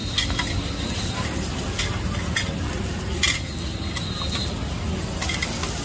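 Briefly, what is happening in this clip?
Green-mussel omelettes (hoi tod) sizzling in oil on a large flat griddle, with metal spatulas scraping and clinking against the pan again and again.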